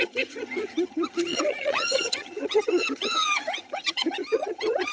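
Spotted hyena giggling: a fast, even run of short high yelping notes, about six a second, with longer high calls that rise and fall laid over it.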